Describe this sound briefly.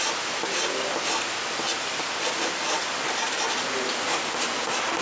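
Black ink pen scratching across paper in quick, repeated short strokes, as when hatching shading lines.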